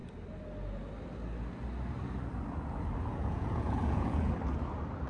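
A motor vehicle passing close by. Its low rumble and road noise grow to a peak about four seconds in, then begin to ease off.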